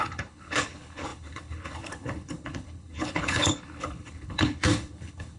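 Blower-fan cooler assembly of a Dell OptiPlex 3070 mini PC being pressed back into its seat over the CPU: scattered light clicks and scrapes of plastic against the metal chassis, the sharpest click about five seconds in as it seats.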